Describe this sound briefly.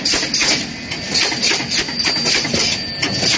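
ZH-CGJ wine box partition assembler running.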